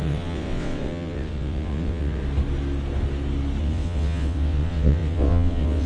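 Gondola cable car moving through its station, with the station machinery giving a steady low hum and a few knocks from the cabin and its fittings.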